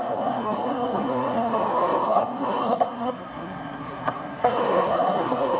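Steady background noise with no distinct events, a continuous hiss or whoosh that thins briefly a little past halfway.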